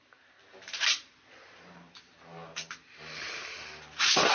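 Plastic Beyblade top and stadium noises: a sharp clack about a second in, faint rattling, and a loud rasping burst near the end.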